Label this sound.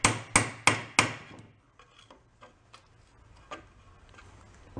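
hammer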